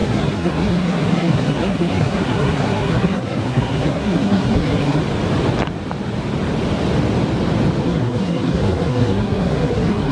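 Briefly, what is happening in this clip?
Waterfall rushing over rock ledges: a loud, steady rush of whitewater.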